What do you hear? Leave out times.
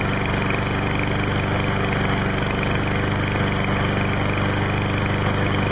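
A Kohler Courage XT-7 single-cylinder lawn mower engine starting by its repaired recoil pull starter. A couple of light clicks come first.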